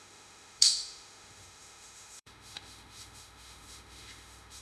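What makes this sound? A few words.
hands rubbing lotion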